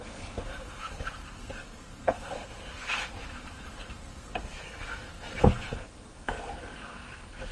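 A utensil stirring and scraping a vegetable and crocodile-meat stir-fry around a wok, with a few sharp knocks against the pan; the loudest knock comes about two-thirds of the way through.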